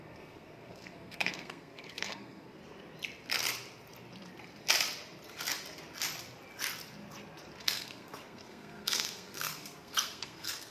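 Crisp papad (fried lentil wafer) being bitten and chewed: a string of irregular sharp crunches starting about a second in.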